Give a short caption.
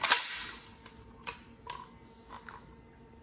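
Metal clicks and clacks from handling a Century Arms Mini Draco AK-pattern pistol.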